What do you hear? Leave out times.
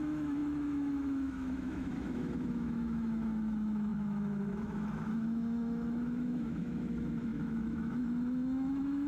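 Motorcycle engine at lapping speed on a racetrack.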